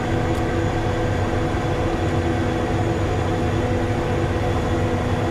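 Cessna Citation I cockpit noise on short final: the steady rumble of airflow and the twin Pratt & Whitney JT15D turbofans at approach power, with a few steady engine hums running through it.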